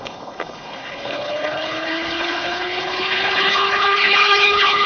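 A siren winding up: a pitched wail starts about a second in, rises for about two seconds, then holds steady and grows louder. Scattered clicks and crackle from an old film soundtrack run underneath.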